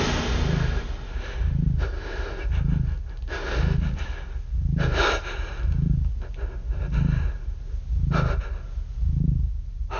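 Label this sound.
breathing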